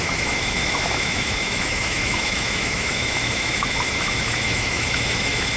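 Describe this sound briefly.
Night chorus of crickets and other field insects: steady high-pitched trilling on several pitches, one of them switching on and off.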